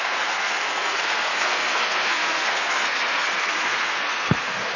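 A congregation applauding steadily, with a single short thump about four and a half seconds in.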